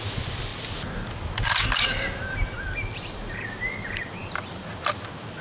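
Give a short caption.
Sharp metal clicks and clacks of an SKS-45 rifle being handled and loaded from a stripper clip.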